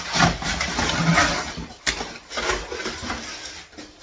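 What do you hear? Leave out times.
Handling noise from someone moving close to the microphone.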